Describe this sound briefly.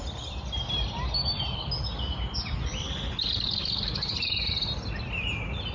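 Dawn chorus: many songbirds singing and chirping over one another.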